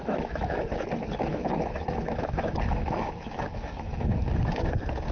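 2018 Canyon Torque CF9 Pro full-suspension mountain bike descending a rough trail. Its tyres rumble over dirt and rock while the bike rattles and knocks in a dense, irregular clatter.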